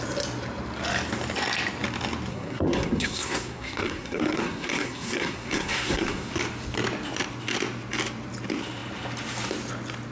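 A person chewing close to the microphone: a run of short, irregular crunches starting about three seconds in and fading out near the end.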